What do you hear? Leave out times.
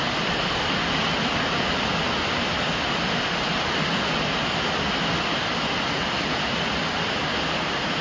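Steady rain, with rainwater pouring from a plastic downpipe onto the lid of a large water jar and splashing over its sides, a constant even rush of water.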